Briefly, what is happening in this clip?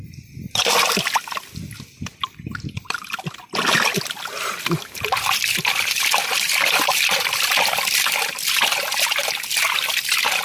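Water splashing and sloshing in quick, dense bursts.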